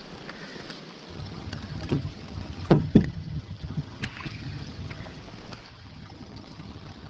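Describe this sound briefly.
Steady rain falling on a river's surface, with scattered light drop clicks.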